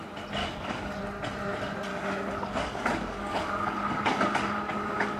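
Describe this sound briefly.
Seaton Tramway's open-top double-deck electric tram No. 8 running slowly past over the track, its wheels clicking irregularly over rail joints and points under a steady whine. It grows louder as it draws near.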